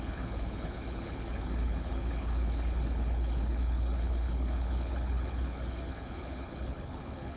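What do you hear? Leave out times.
Diesel engines of a single-drum road roller and a concrete mixer truck running as they drive along the road, a steady low rumble.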